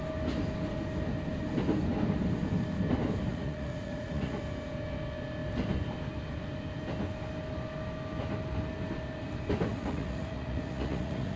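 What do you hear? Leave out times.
Kintetsu 8000 series electric train running, heard from inside motor car Mo8230: a steady rumble with a thin motor whine from its field-phase-controlled traction motors, and wheels clicking over rail joints at uneven intervals.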